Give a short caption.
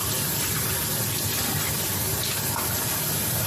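Kitchen faucet running steadily into a sink while a measuring cup is rinsed under it, with a few knocks of the cup.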